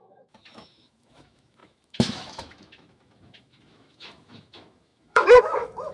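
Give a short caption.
Caged dogs barking in short, repeated barks.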